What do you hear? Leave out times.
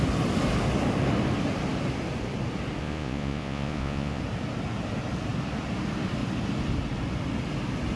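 Large ocean waves breaking and washing up a sand beach, a steady loud wash of surf, with wind on the microphone.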